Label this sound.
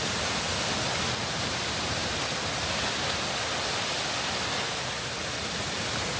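waterfall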